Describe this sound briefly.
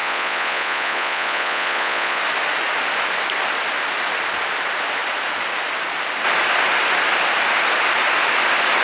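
Steady rain falling, an even hiss.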